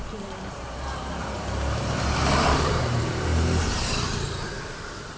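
A motor vehicle passing by, its engine and road noise swelling to a peak about two and a half seconds in and then fading away.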